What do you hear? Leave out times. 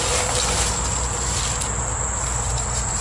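Steady high-pitched chorus of insects trilling, with scattered light footsteps and brush crackling underfoot.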